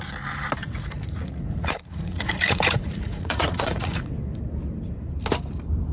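Small hatchet chopping firewood on a stump chopping block: a sharp crack of blade into wood about one and a half seconds in, the loudest sound, then several more knocks and cracks, and a last one near the end.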